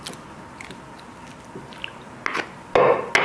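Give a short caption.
Two wooden butter paddles working butter in a ceramic dish.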